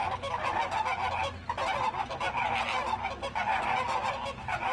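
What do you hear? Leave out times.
A flock of flamingos honking.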